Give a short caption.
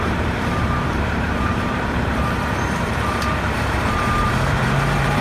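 Heavy-duty tow truck's diesel engine running while it maneuvers.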